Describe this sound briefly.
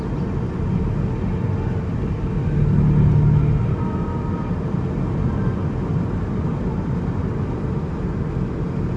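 Steady road and engine noise inside a 10th-generation Honda Civic's cabin while driving, a low rumble of tyres on pavement.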